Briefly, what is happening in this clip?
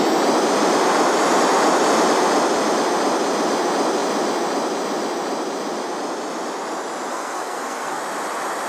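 Radio-controlled model of a Boom Overture jet airliner flying past several times: a steady jet rush and whine that swells as it comes near.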